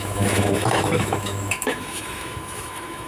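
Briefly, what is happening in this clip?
A wooden spatula knocking and scraping against a non-stick frying pan as a filled tortilla is pushed and tucked in.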